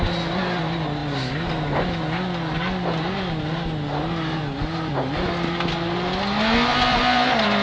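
Corsa kit car's Bill Falconer Engineering engine heard from inside the cabin. Through a tight left-right bale chicane the revs drop and waver with quick on-off throttle. They then climb steadily on acceleration, with a brief dip near the end.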